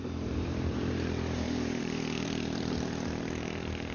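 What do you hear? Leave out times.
Car driving on a road, heard from a camera on its roof: engine running with tyre and wind noise.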